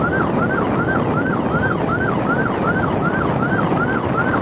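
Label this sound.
siren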